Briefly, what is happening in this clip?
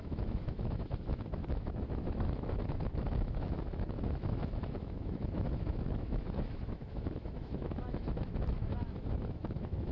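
Wind buffeting a microphone held out of the window of a moving train, over the train's steady running rumble.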